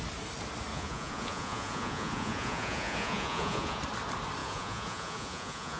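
A car driving past on the road, its tyre and engine noise swelling to a peak and fading away, over a steady low rumble.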